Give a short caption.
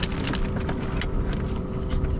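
Steady low rumble with a faint electric hum from a bass boat's bow-mounted trolling motor, with a few light clicks and taps of handling on the deck.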